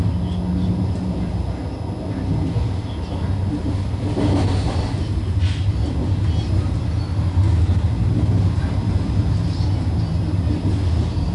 Roma Termini, Roma RM, Italien - Regionale Veloce - Roma Termini (15:00)
train sounds. starting and stopping. people chatting. mobile phones ringing. the start of a journey.